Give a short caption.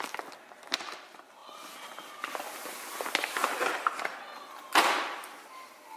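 Clear plastic packaging bag crinkling and crackling as a folded fabric curtain panel is worked out of it by hand.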